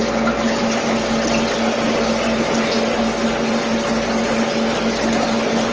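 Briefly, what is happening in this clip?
A small pump running steadily, a constant hum over a hiss like running water. A few sharp clicks sound through it.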